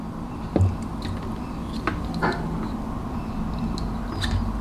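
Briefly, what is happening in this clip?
Clicking and clattering of plastic test-lead clips being opened and clipped onto a small resistor by hand.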